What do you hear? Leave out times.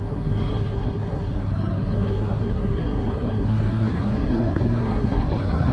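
Motorcycle engine running steadily while riding at an even speed. Its low hum holds constant, with a rushing noise over it.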